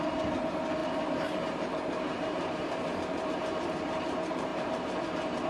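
Epson XP-4205 inkjet printer running its initial ink-charging cycle after new cartridges are fitted: a steady mechanical whir with a held tone.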